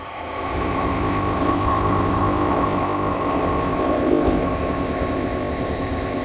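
Bombardier AGC bimode railcar (B 81500 series) pulling away from a station on diesel power, with a steady low engine rumble and a held whine. The higher whine fades out about four and a half seconds in.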